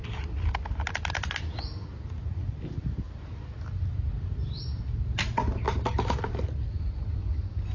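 Blue plastic toy pistol firing a soft foam-tipped dart: a single sharp snap, followed by a light clatter of paper cups being knocked down. A quick burst of rattling clicks comes earlier.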